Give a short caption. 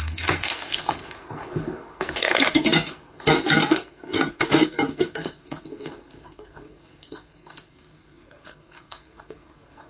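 Plastic snack wrappers crinkling and tearing as Pocky packets are opened, with the thin biscuit sticks clinking against a glass jar that has a metal screw lid. The handling comes in several bursts.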